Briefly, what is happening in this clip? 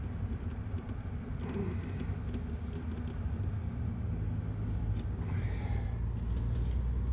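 Steady low rumble, swelling a little at times, with scattered light clicks and rustles from gloved hands handling wires and terminals in an HVAC control panel.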